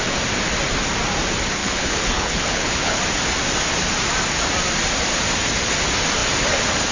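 Dudhsagar waterfall's falling water: a steady, even rush of noise with no break or change.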